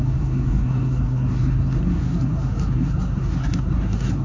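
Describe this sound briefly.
A steady low machine hum running unchanged, with a few faint light clicks on top.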